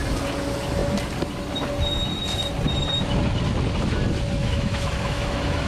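Grimme Ventor 4150 self-propelled potato harvester running while it digs, a steady machine drone with a continuous rattle of the digging and conveying gear. A constant whine runs through it, and a brief high whistle sounds about two seconds in.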